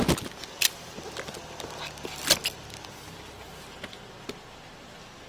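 Heavy knocks as a long cardboard box is handled and set down on a concrete driveway, the loudest a quick double knock just after the start and another about two seconds in, with lighter taps and footsteps between. A steady low hum runs underneath.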